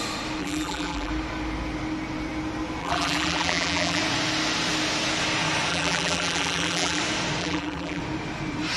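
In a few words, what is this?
machinery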